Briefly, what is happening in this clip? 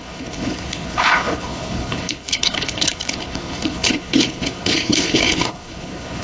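Small metallic clicks and clinks of a stainless steel tri-clamp being fitted around the sampler body and its wing nut screwed down.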